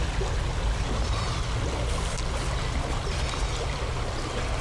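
Creek water running steadily, with a single sharp click about halfway through.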